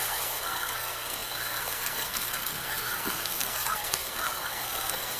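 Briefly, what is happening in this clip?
A distant flock of geese calling, many faint overlapping honks, over a steady hiss.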